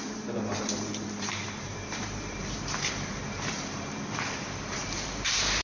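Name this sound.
footsteps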